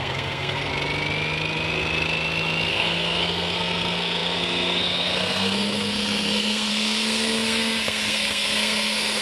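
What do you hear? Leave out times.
John Deere Pro Stock pulling tractor's turbocharged diesel engine working under load.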